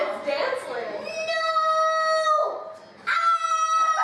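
A child's voice gives two long, steady-pitched cries: the first starts a little over a second in and holds for more than a second, and the second starts near the end at a higher pitch.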